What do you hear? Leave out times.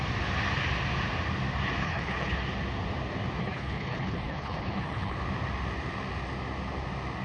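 Airliner engines running over a steady low rumble.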